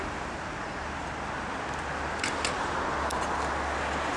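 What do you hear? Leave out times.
City street traffic noise.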